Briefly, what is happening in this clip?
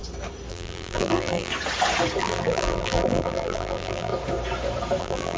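Work at a kitchen sink: water splashing and dishes and bowls clinking and knocking at irregular intervals, over a faint steady hum.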